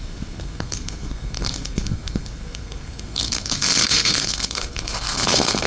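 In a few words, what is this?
plastic wrapper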